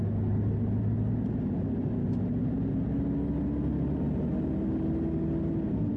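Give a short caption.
Scania 144L truck's V8 diesel engine pulling away under power, heard from inside the cab. Its note climbs and drops back several times as the driver shifts up through the gears, with a steady low drone underneath.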